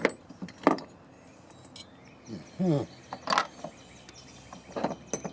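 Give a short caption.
Scattered metal clinks, clicks and knocks from a small OHV engine's cylinder head and its valve parts being handled and turned over.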